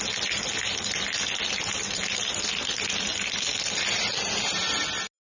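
Water jet from a miniature DC-motor water pump spraying out of a plastic tube and pattering onto small plastic plants and soil: a steady crackling splash with a hiss. It cuts off suddenly near the end.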